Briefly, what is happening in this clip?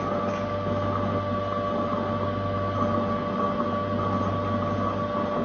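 Ecovacs Deebot robot vacuum and its water-tank docking station running in the dock: a steady motor whine with two held tones over a low hum.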